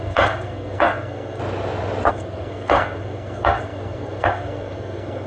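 Knife chopping imitation crab sticks on a wooden cutting board: seven sharp knocks of the blade striking the board, about two-thirds of a second apart with one longer pause in the middle.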